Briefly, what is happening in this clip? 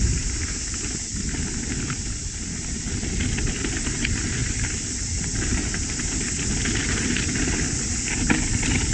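Mountain bike riding fast down a dirt trail, heard from the rider's point-of-view camera: a steady rush of wind and tyre noise with clattering from the bike over the rough ground, under a constant high hiss.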